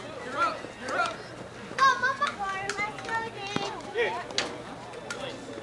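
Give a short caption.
Indistinct voices of softball players and spectators calling out and chattering across the field, with scattered sharp clicks and knocks throughout.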